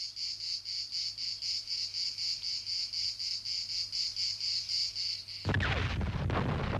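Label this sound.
insects, gunfire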